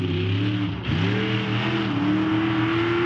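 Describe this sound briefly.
Mega truck engine driven hard.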